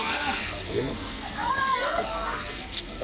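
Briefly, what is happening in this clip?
Children's voices talking and calling out, the words unclear.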